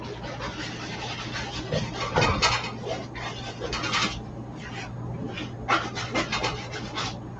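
A bristle paintbrush dabbing and dragging oil paint across stretched canvas: short, irregular scratchy strokes, bunched together about halfway in and again near the end, over a steady low electrical hum.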